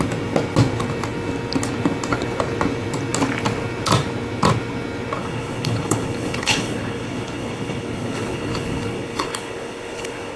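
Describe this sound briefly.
Plastic Lego pieces clicking and knocking faintly as a small Lego mech model is handled and posed by hand: scattered small clicks.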